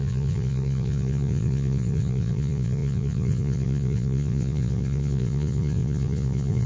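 Chevrolet Caprice engine idling steadily with a low, even rumble.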